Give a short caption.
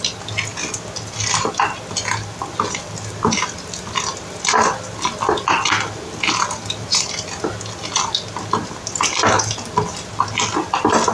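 Thick black soap paste being stirred and mashed by hand in a stainless steel jug: irregular soft wet squelches and small clicks, a few louder ones now and then.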